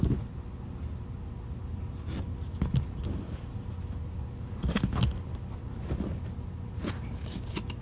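A cardboard hang tag and a paper price tag being handled and turned over by hand: light rustles and crisp paper clicks, with a couple of low knocks at the start and a louder cluster of clicks about four and a half seconds in.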